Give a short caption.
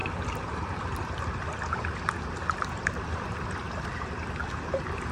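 Shallow mountain stream running over stones: a faint, steady rush of water with scattered small ticks.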